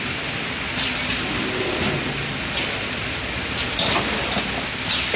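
Pneumatic toilet-paper bundle wrapping machine at work: a steady machine hum broken by short sharp air hisses and clacks as its air cylinders stroke, about seven in all, some in quick pairs.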